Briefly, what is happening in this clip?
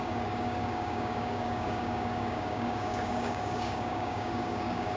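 Diesel railcar engine idling, heard from inside the car: a steady low rumble with a constant whine over it.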